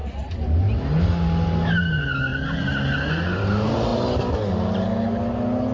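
Two cars launching side by side off a drag-strip start line. The engines rev up, tyres squeal for about two seconds, then the engines pull hard up through the gears, the pitch rising and dropping at each shift.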